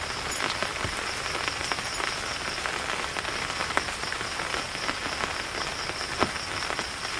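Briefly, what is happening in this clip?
Steady rain falling, with many individual drops ticking close by. A steady high-pitched drone runs beneath it.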